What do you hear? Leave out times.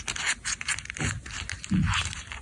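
Folded sheet of origami colour paper rustling and crinkling under the fingers as it is pressed and pulled into shape, in faint, irregular crackles.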